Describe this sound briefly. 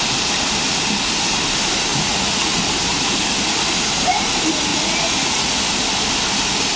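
Steady rushing of a small cascade of river water spilling over a low sandbag weir, unchanging throughout.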